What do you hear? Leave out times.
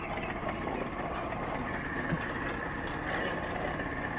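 A vehicle engine running steadily while moving along a rough dirt track, with a few brief louder jolts.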